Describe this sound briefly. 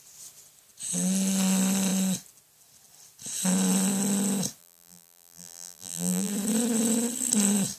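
A sleeping dog snoring.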